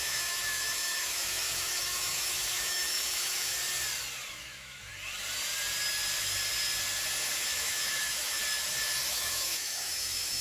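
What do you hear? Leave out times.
Electric drill with a paddle mixer churning a bucket of paste tile adhesive that has partly hardened into lumps, running with a steady whine.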